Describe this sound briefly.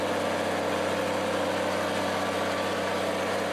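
Minneapolis-Moline G-1350 tractor's engine idling steadily.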